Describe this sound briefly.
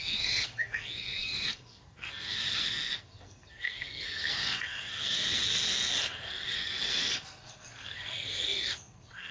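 Young falcon calling over and over in long harsh screeches, with short rising chirps scattered between them, typical of a hungry bird begging at feeding time.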